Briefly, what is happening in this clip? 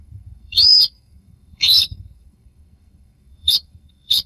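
Buff-banded rail calling.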